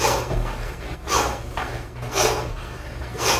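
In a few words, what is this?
breathing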